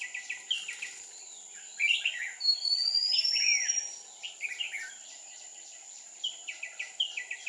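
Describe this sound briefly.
Red-whiskered bulbul singing in several bouts with pauses between them: rising whistles and quick runs of short, repeated notes.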